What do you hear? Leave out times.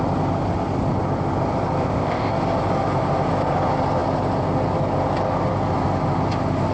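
Claas Lexion 670 combine harvester running while harvesting barley.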